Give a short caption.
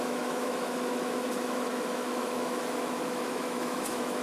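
A steady mechanical hum over a noisy hiss.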